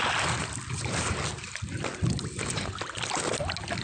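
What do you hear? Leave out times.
A wet fishing net being hauled hand over hand out of the water into a small boat: water dripping and splashing off the mesh, with scattered small clicks and knocks as the net is handled.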